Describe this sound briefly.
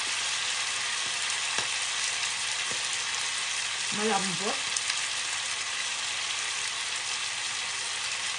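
Chicken feet in soy and oyster sauce sizzling in a frying pan on the stove: a steady frying hiss that holds even throughout.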